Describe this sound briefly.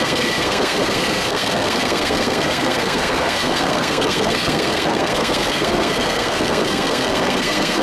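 Search-and-rescue helicopter in a hover, its rotor and engine noise loud and steady, with rushing wind and a thin steady whine running through it.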